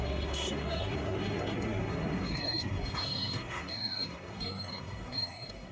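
Auto-rickshaw engine running and road noise heard from inside the open cab while riding, loudest in the first two seconds. From about two and a half seconds in, a short high beep repeats about every two-thirds of a second.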